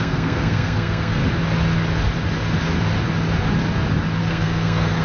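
Motorboat engine running steadily at cruising speed, with water and wind rushing past the open boat.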